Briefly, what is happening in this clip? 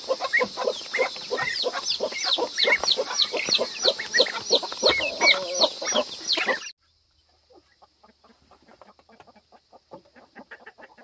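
Backyard poultry flock.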